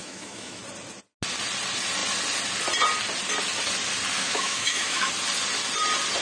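Mixed vegetables frying in oil in an aluminium pot: a muffled sizzle under the lid, then, after the sound cuts out briefly about one and a half seconds in, a louder steady sizzle with the scrape of a spatula stirring the pieces.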